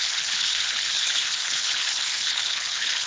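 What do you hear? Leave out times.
Shrimp sizzling loudly in hot olive oil with garlic and chili as they go into the pan and are turned with chopsticks.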